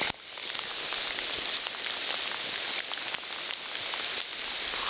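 Steady rain falling: an even hiss with scattered ticks of drops, with a brief dip about a third of a second in.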